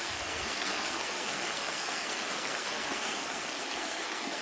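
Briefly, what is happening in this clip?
Shallow, fast river running in rapids.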